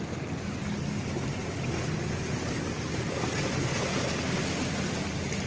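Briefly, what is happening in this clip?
Steady waterside ambience: wind on the microphone and water lapping.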